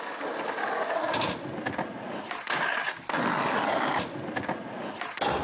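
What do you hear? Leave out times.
Skateboard wheels rolling on concrete, with sharp clacks of the board popping and landing and loud scraping as it grinds along a metal handrail.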